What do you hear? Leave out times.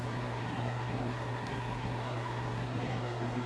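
Handheld hair dryer running steadily on one setting, blow-drying protectant on the hair so the weave cap will stick.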